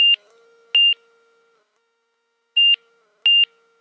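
Light-aircraft stall warning beeping through the headset intercom during the landing flare: four short, high-pitched beeps spaced unevenly over about three and a half seconds, with almost nothing heard between them.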